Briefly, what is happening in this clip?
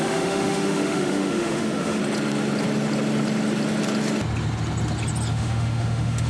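Truck engine running at highway cruising speed, heard from inside the cab as a steady drone.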